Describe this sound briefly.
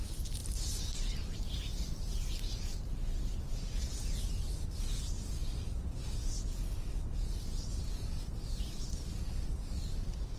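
Hands rubbing and stroking skin close to the microphone: a run of soft, irregular swishing strokes.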